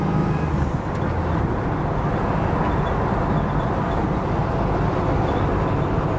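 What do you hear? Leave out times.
1965 Pontiac GTO's 389 V8, heard from inside the cabin while driving.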